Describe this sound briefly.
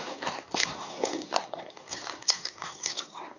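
Close-up eating: sesame seeds with passionfruit crunched and chewed, a steady stream of small crisp crackles.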